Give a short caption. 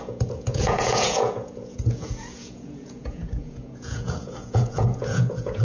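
Chef's knife cutting through firm peeled jicama on a wooden cutting board: a handful of irregular knocks of the blade hitting the board. The strokes shake the table and rattle a pitcher standing on it.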